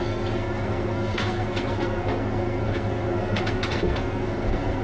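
A steady low machine hum, with a few light clicks and knocks over it.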